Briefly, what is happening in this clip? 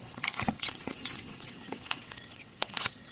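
Close-miked eating of frozen soft-ripe persimmon (seedless Cheongdo bansi): biting and chewing the icy, sticky flesh, with many sharp, irregular wet clicks and crackles. A wooden spoon scoops pieces from a small plate between bites.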